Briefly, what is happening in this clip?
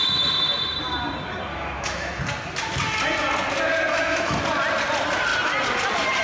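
A basketball bouncing on a hard court during a children's game.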